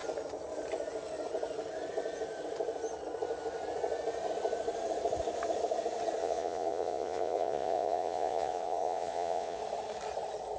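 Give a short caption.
Radio-controlled scale Hino truck's drive motor and gearbox running steadily with a rattle as it crawls along.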